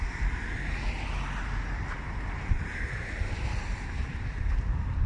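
Wind buffeting the phone's microphone in a steady low rumble, over a hiss of traffic on the street that swells twice.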